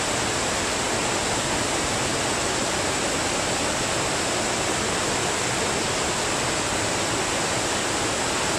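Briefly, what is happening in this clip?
Waterfall pouring steadily: an unbroken rush of falling and splashing water.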